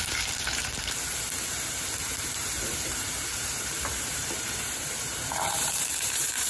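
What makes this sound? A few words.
frying pan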